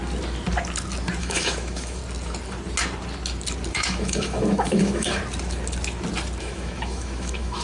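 Eating by hand: fingers squishing and mixing rice and curry against steel plates, with scattered wet clicks of chewing and a couple of sharper taps about three and four seconds in. A low steady hum runs underneath.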